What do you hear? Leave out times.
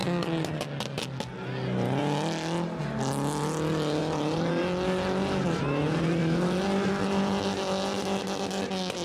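Rally car engine running hard on a dirt stage.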